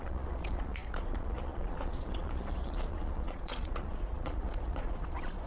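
Close-miked eating: chewing of a purple-coated dessert with a soft white filling, broken by scattered sharp crackles and clicks, and a fresh bite near the end.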